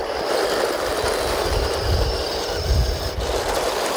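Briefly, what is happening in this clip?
Radio-controlled model tank driving over rough dirt: its electric drive motors and gearboxes whir steadily with a thin high whine, while the tracks clatter and rattle over the clods.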